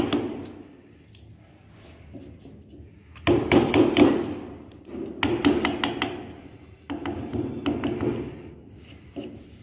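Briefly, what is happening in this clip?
Wooden mallet striking a firmer chisel in quick repeated blows, in about six bursts with short pauses between them. It is chopping out the waste wood between the saw cuts of a cross half lap joint.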